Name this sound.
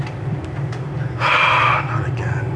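breath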